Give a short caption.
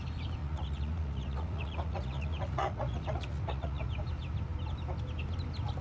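A flock of young chickens peeping constantly in short high chirps, with a louder single call now and then, over a steady low rumble.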